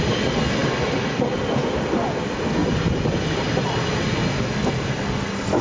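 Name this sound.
train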